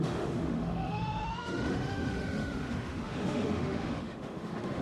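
Fire engine siren wailing, its pitch rising slowly and then falling away, over a dense rumbling noise, with a sharp crash just after the start.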